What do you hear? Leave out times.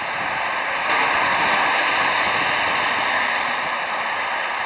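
Road traffic noise.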